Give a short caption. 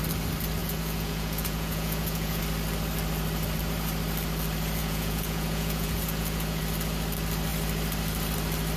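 Stick-welding arc crackling as an 8018 rod runs the uphill hot pass on a pipe-to-flange joint, over the steady drone of a Lincoln Pipeliner 200D engine-driven welding machine under load.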